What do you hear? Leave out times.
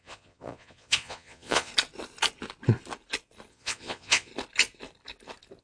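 Close-miked mukbang eating.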